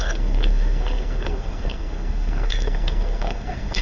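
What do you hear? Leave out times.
Close-miked chewing and biting of Adjarian khachapuri: irregular wet mouth clicks and smacks from a person eating.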